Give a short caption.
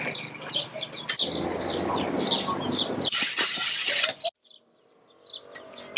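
Outdoor workshop ambience with birds chirping and voices, broken by many sharp knocks as palm midribs are chopped and split with a cleaver on a wooden block.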